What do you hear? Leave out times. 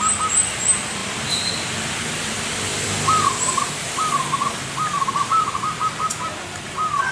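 Zebra doves (perkutut) cooing: bursts of quick, evenly repeated notes in rhythmic phrases, with some phrases overlapping. There are a few high chirps from other small birds and a low background rumble.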